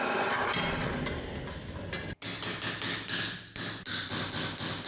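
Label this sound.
drill press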